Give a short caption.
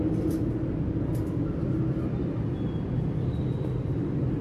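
Steady low rumble of outdoor background noise, with a few faint short high chirps and light ticks scattered through it.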